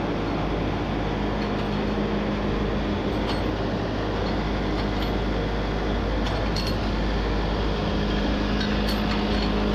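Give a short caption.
Wood-Mizer portable band sawmill running steadily, its band blade sawing through a cant with a high hiss over the drone of the engine.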